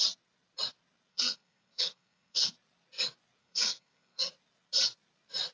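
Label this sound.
breathing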